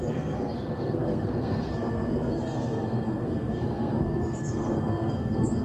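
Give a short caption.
Class 66 diesel locomotives' EMD two-stroke V12 engines running steadily as a freight train pulls away.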